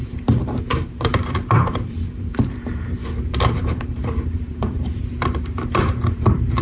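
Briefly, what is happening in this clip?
Small plastic LEGO 1x1 round tiles clicking and tapping as they are picked up and pressed onto the studs of a building plate, in irregular sharp clicks.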